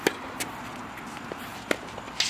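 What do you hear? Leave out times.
Tennis rally on a hard court.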